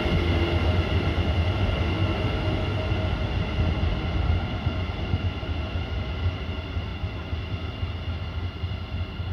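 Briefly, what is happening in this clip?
An NS Sprinter New Generation electric train moving slowly away along the platform, a low rumble with a steady electrical whine of several even tones that grows fainter as it recedes.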